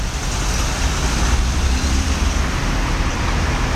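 Passenger minibus driving past close by and pulling away, with a steady low engine rumble and tyre noise amid street traffic.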